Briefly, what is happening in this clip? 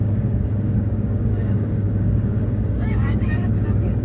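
Steady low drone of a car's engine and road noise heard from inside the moving car, with faint passenger voices now and then.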